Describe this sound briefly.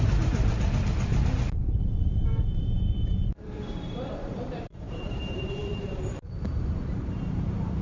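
Busy crowd and traffic noise with many voices and a few short horn toots, broken by sudden changes where short clips are cut together.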